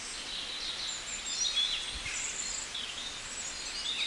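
Several birds chirping and twittering in quick, overlapping high calls over a soft outdoor hiss.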